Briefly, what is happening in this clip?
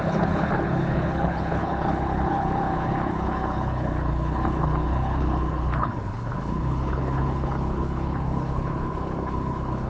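Automatic ATV engine running steadily at low revs, its pitch shifting slightly, with a few light clicks and rattles.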